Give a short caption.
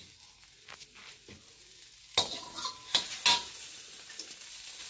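Spatula scraping and tapping against a stainless steel wok in irregular strokes as cooked mushrooms are scooped into a glass dish, with the hot pan sizzling between strokes.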